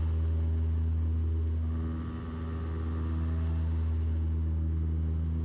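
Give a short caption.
Cabin sound of a de Havilland Canada Dash 8 Q300's Pratt & Whitney Canada PW123-series turboprop and four-blade propeller at take-off power through liftoff and the initial climb: a loud, deep, steady drone heard from beside the engine.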